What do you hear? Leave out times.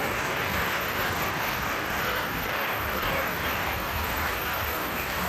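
Freight train of rail tank cars rolling past, a steady noise of steel wheels on the rails with a low rumble underneath.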